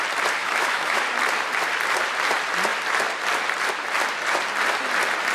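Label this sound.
audience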